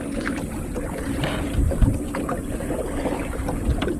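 Kayak paddle strokes on calm water: the blade dips and splashes, with low thumps and a sharp knock about two seconds in.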